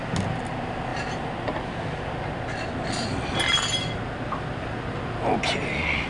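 Scattered light clinks and knocks, the loudest about three and a half seconds in with a short ring, over a steady background hum.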